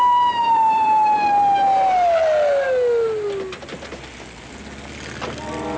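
Ambulance siren winding down: one wail that starts suddenly and falls steadily in pitch over about three and a half seconds, then dies away. A few faint clicks follow.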